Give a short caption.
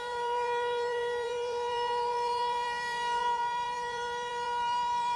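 Federal Signal 508-128 rotating electromechanical outdoor warning siren sounding a steady alert tone at a constant pitch.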